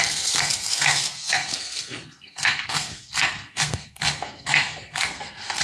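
Kitchen knives chopping on wooden cutting boards: rye bread and onion being cut into cubes, with sharp knocks about two to three a second and a short break about halfway through.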